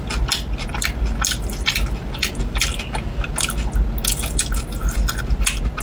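Close-miked chewing and biting of a sausage, a dense run of short wet mouth clicks several times a second.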